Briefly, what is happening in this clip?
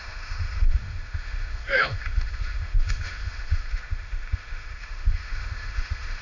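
River water rushing and splashing around a kayak's deck, with a low irregular rumble.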